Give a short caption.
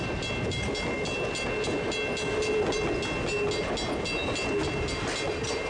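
Reading & Northern 425, a Baldwin 4-6-2 steam locomotive, blowing its home-built three-chime whistle.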